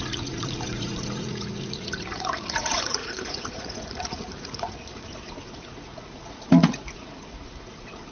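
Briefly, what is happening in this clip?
A 1970 American Standard Cadet toilet flushing with its water supply shut off.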